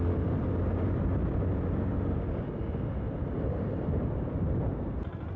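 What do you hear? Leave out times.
Motorcycle engine accelerating.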